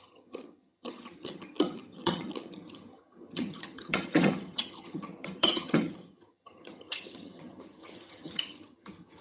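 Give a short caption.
Close-miked wet chewing and lip-smacking of pork eaten by hand, an irregular run of clicks and smacks.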